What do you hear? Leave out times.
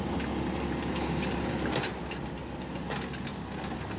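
Komatsu PC75UU mini excavator's diesel engine running under load as the machine pushes and levels gravel.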